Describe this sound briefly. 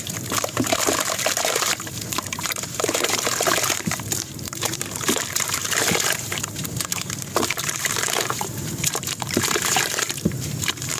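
Lumps of dry sand-cement crumbled by hand into a basin of water: steady gritty crackling and crumbling, with grit and powder pouring into the water and small splashes.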